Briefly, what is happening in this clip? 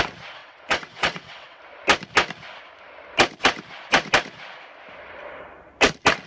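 AR-15 rifle fired rapidly in quick pairs of shots, each sharp crack trailed by a short echo.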